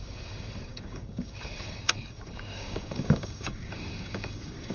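Kayak moving on the water: a steady low hum with water noise, broken by a few sharp clicks and knocks, the loudest about two seconds in and again about three seconds in.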